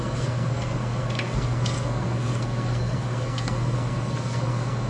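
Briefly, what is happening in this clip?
A steady low hum of workshop machinery, with scattered clinks and taps of hand tools against metal engine parts as parts are taken off the engine.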